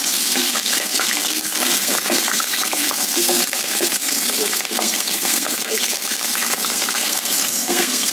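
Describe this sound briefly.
Hot oil sizzling as slit green chillies and ginger-garlic paste fry in a metal kadai, with a perforated metal spoon scraping and clicking against the pan as it stirs.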